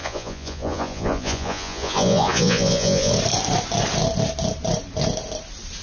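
Pig-like oinking: a quick run of short grunts, about five a second, from about two to five and a half seconds in.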